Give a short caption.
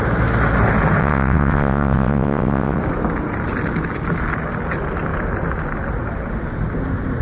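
A car driving past.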